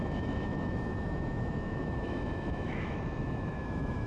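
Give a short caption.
Wind rushing over the microphone of a paraglider pilot in flight, swelling a couple of times. A thin, steady high tone with fainter higher tones sounds over it, wavering slightly in pitch and breaking off briefly a few times.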